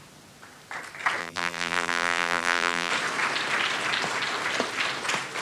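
Audience applauding, starting about half a second in and easing off slightly toward the end.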